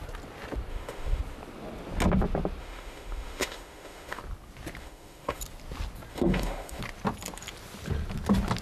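A heavy Land Rover Defender door shut with a solid thunk about two seconds in, then a second thud about four seconds later and a few lighter knocks.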